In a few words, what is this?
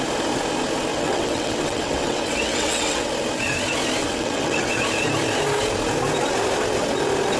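milling machine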